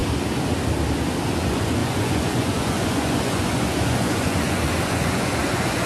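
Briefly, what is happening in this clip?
Large waterfall running in flood, water pouring over rock ledges in a steady, loud rush of noise with no breaks.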